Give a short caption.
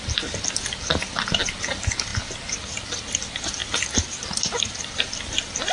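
Mother cat licking and grooming a newborn kitten: soft wet licking clicks.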